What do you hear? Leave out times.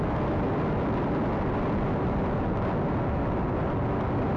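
Reptile S800 flying wing in flight, heard through its onboard camera's microphone.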